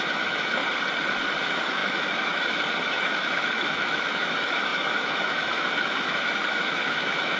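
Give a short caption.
Fast-flowing river riffle: an even, steady rush of water.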